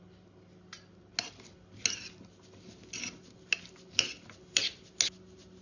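A metal spoon clinks and scrapes against a ceramic baking dish while tossing diced potatoes and peppers, with about seven sharp clinks spread over several seconds. A brief pour of olive oil comes at the start.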